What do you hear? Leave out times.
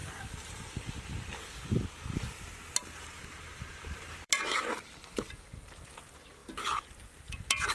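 A metal spoon stirring chunks of fish and thick spice paste in a large aluminium pot.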